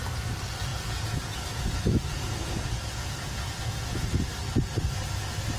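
Steady low mechanical hum, with a few faint short knocks.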